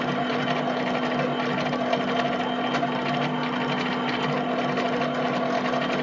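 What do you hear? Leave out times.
HP 7585B pen plotter drawing a field of halftone dots: a steady, busy mechanical whirring of its pen carriage and paper drive over a constant low hum.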